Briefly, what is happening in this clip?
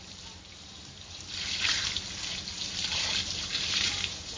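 Water from a garden hose splashing onto a wet concrete floor, swelling and dipping in loudness as the stream moves.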